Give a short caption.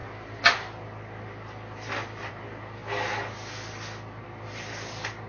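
A metal ladle scraping and knocking against the side of a large aluminium pot as soup is dished out, with plastic takeaway containers being handled and set down on the floor. It comes as a series of short clicks, knocks and scrapes.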